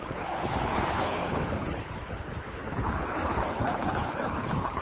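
Wind buffeting the microphone with a heavy low rumble, over road traffic whose noise swells twice as vehicles pass.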